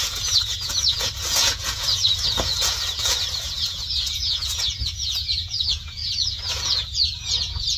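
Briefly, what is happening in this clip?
A large brood of day-old chicks peeping without pause, a dense chorus of short, high, falling chirps. A few brief rustles and knocks come from a plastic-wrapped tarp being handled and laid on the brooder's wire lid.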